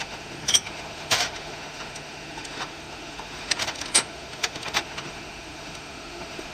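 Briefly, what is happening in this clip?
Irregular light metallic clicks and knocks as a metal computer case frame is handled and repositioned on a milling machine table, over a faint steady hum.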